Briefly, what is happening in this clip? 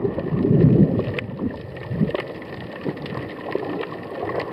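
Water sloshing and gurgling, heard underwater.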